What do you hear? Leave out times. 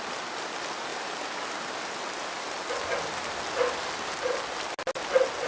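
A large crowd applauding steadily.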